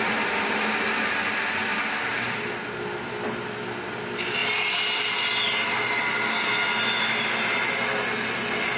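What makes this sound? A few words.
band saw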